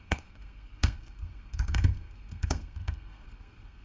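Computer keyboard typing: a handful of separate keystrokes at uneven intervals, with short pauses between them.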